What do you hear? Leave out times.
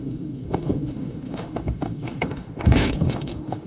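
Fishing rod and reel being worked as a lure is retrieved: scattered small clicks and rattles over a low steady rumble.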